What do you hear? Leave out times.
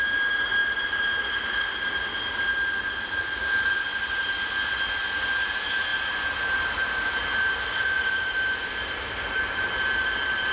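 Boeing 737-800 BBJ2's CFM56-7B turbofan engines running on the ground during an engine test run: a steady jet roar with a high whine that slowly falls in pitch.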